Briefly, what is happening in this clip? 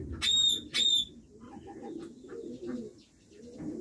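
Ring-necked parakeets giving short, shrill calls now and then.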